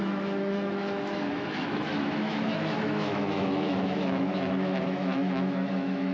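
Touring race car engines holding a steady droning note in the pit lane, the pitch wavering slightly in the middle.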